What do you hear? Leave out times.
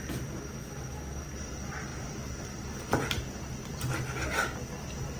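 Kitchen knife cutting up a plucked pigeon on a plastic cutting board: scattered faint knocks and scrapes of the blade.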